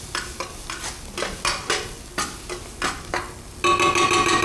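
Metal spoon stirring and scraping onions and freshly added garlic around a hot stainless steel sauté pan, a stroke every half second or so over a faint sizzle. Near the end comes about a second of rapid ringing metal taps, around nine a second.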